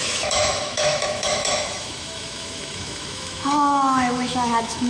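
Spatula chopping ground turkey against the bottom of an enameled pot, about six sharp knocks in the first two seconds, over meat and peppers sizzling as they fry. After that only the sizzle goes on, and a girl's voice comes in near the end.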